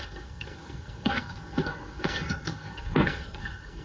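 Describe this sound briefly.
A bundle of loose wiring being gathered up by hand.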